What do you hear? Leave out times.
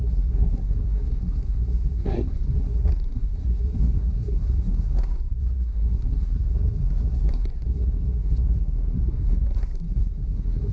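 Steady low rumble of a car driving on a wet road, heard from inside the cabin.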